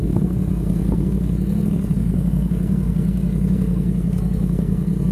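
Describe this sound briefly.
2015 Yamaha R1's crossplane inline-four engine idling steadily.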